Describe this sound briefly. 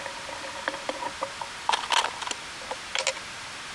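A few sharp clicks and taps, in ones and pairs.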